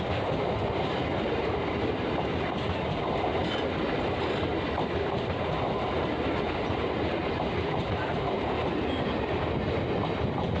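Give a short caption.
DEMU (diesel-electric multiple unit) local train passing close by, its coaches' wheels running over the rails in a loud, steady rush of rail noise.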